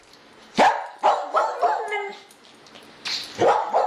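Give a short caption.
A dog barking and yipping in short, irregular bursts.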